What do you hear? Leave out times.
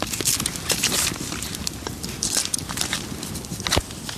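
A knife whittling a small branch into a skewer: irregular short scraping strokes and sharp clicks of blade on wood.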